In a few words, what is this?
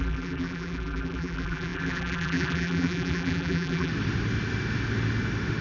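combine harvester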